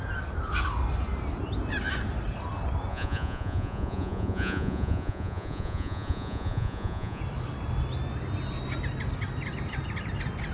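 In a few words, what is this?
birds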